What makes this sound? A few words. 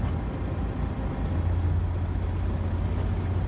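diesel engine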